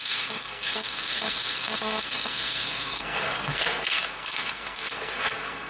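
Magnesium turnings pouring from a plastic weighing boat into a porcelain crucible: a continuous dry, high-pitched rustling hiss of small metal chips sliding and landing. The pour stops about three seconds in, followed by a few scattered light clicks.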